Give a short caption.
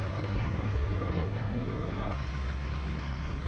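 Motorcycle engine running at road speed, heard from the rider's position with wind rushing over the microphone.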